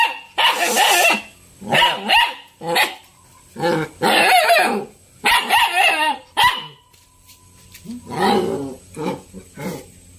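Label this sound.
dog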